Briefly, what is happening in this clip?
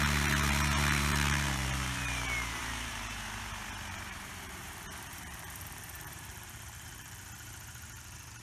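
Align T-Rex 700E electric RC helicopter's rotors and drive whining steadily as it hovers in close, getting louder.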